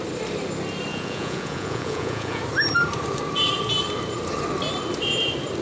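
Busy street ambience: a steady rumble of traffic and people. About three seconds in comes a short rising whistle-like note with two sharp peaks, followed by a thin steady tone for about two seconds, with short high chirps now and then.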